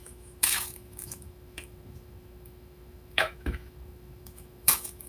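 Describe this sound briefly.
Quail eggs being cracked open by hand into a stainless steel bowl.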